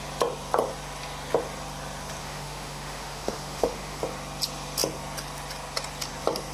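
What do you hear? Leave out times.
Pestle pounding boiled, softened garden eggs in a mortar.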